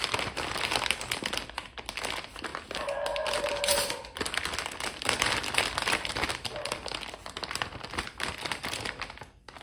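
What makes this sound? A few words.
plastic packaging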